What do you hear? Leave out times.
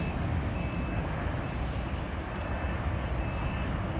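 Boeing 757-200 freighter's twin Pratt & Whitney PW2040 turbofans rumbling as the jet climbs away after takeoff, the deep roar slowly fading with distance.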